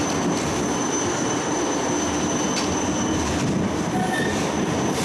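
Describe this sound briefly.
Inside a Siemens Combino low-floor tram running along a city street: a steady rumble of wheels on rail.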